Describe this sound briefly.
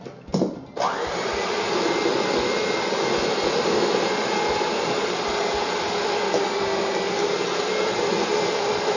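Electric hand mixer running, its beaters whirring through batter in a stainless steel bowl with a steady motor whine.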